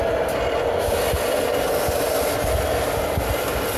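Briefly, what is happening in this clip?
Steady hum of the radio-controlled construction models' motors and hydraulics, with bursts of gravel scraping and rattling.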